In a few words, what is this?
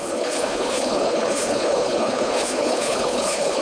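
exhaust fan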